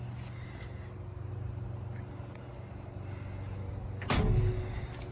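A 1968 Ford Mustang GT Fastback's V8 idling steadily, and about four seconds in the car's door slams shut with one loud bang.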